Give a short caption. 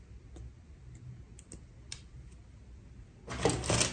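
Fingers poking and pressing a soft pink slime, giving sticky popping clicks.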